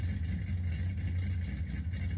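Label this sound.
car engine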